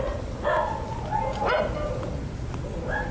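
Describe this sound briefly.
A dog barking repeatedly: about eight short barks, some in quick pairs.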